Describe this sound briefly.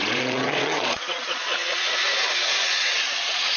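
Two passes of a rally car being driven hard through a bend on a snowy road. The engine revs rise and fall as the driver works the throttle and changes gear, over a hiss of tyres throwing snow and gravel.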